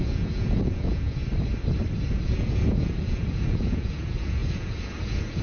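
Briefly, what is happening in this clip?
Wind buffeting the microphone with road rumble during a fast downhill descent on a steep paved road, as a constant low rushing that fluctuates.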